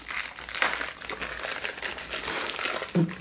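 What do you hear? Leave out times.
Paper food wrappers crinkling and rustling as they are unfolded and handled, in irregular spells with short quieter pauses, with occasional light knocks of takeaway boxes being moved about on a wooden table.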